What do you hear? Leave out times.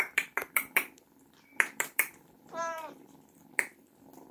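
Oriental cats purring steadily.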